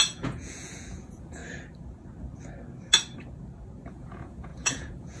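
A metal tablespoon clinking against a mini muffin pan four times, in short sharp taps: two close together at the start, one a few seconds later, and one near the end.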